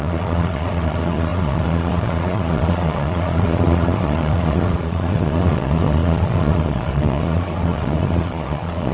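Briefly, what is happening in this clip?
Wind buffeting the microphone and road rumble while riding a bicycle through city traffic, a steady wash of noise with a faint, steady mid-pitched hum underneath.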